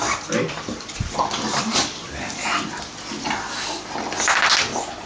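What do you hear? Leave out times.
English bulldogs play-fighting, making short, irregular dog vocal sounds.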